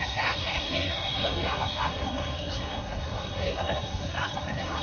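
A woman speaking into press microphones over a loud, steady low rumble.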